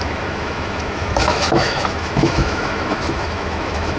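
Thin card stock handled and folded by hand: a few short crinkles and taps about one and a half seconds in, one sharper than the rest, then another soft tap, over a steady low hiss.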